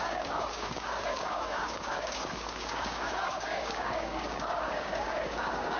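Several horses' hooves clip-clopping at a walk on hard ground, an uneven stream of knocks, over the continuous murmur of many voices in a crowd.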